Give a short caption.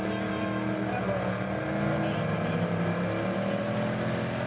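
Twin-turbo big-block V8 in a Model T hot rod running steadily.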